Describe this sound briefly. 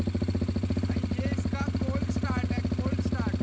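BMW G 310 RR's single-cylinder engine through a replica SC Project full-system exhaust, freshly cold-started: it idles loud and steady.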